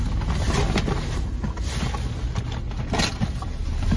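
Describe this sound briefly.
Hands rummaging through a canvas tote bag, its contents rustling with scattered small knocks, over the steady low rumble of a car idling.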